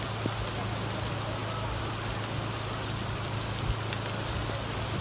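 Heavy rain falling in a steady, unbroken hiss, with a steady low hum beneath it.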